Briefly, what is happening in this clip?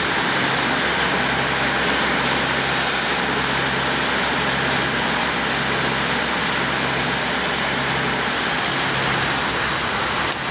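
Heavy-haulage prime mover running as it slowly pulls a low-loader carrying a large excavator, over a steady wash of road and traffic noise.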